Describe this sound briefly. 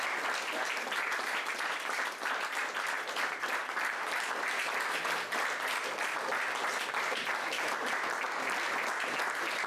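An audience applauding steadily, many people clapping at once.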